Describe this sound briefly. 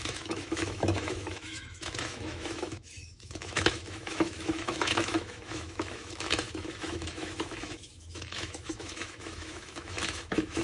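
Hands crushing and crumbling blocks of reformed gym chalk: dense, crunchy crackling and powdery crumbling that comes in bursts, with brief pauses between handfuls.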